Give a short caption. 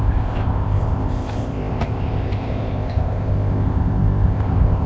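Kenworth heavy wrecker's diesel engine running steadily at idle, a low even drone.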